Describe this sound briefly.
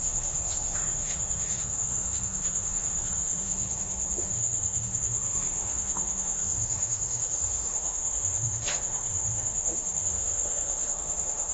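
A steady, high-pitched chirring of crickets, with a few faint clicks and smacks of hand-eating from fingers scraping a plate.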